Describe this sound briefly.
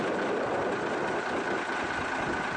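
Diesel engine of an M936A2 5-ton military wrecker idling steadily, running on a freshly fitted muffler.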